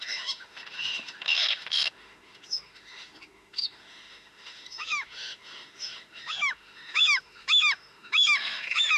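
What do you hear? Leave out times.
Common terns calling at a nesting colony with downy chicks: a quick, continuous string of short, sharp calls that drop in pitch, several birds overlapping.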